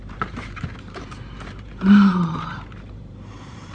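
A woman's short hummed "hmm", falling slightly in pitch, about halfway through. Around it are faint taps and rustles of a cardboard advent calendar being handled.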